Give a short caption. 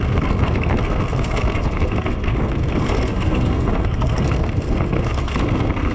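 Steady wind rumble on the microphone mixed with tyre and road noise from an electric scooter riding along at speed.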